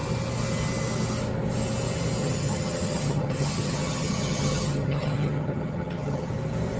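Fanuc CRX collaborative welding robot arm running a dry run: a steady whir of its joint motors with a thin high whine. The whine cuts out briefly about one, three and four and a half seconds in, where the arm stops at each programmed point on fine-termination moves.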